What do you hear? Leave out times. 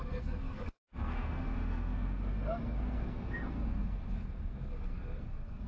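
Engine and road noise heard from inside a moving bus cabin, a steady low rumble.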